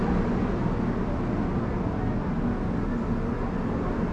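Mine-train roller coaster cars rolling along the track, a steady running noise from wheels and rails.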